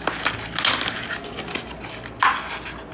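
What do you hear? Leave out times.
Close handling noise: rustling and crinkling, broken by several sharp clicks or taps.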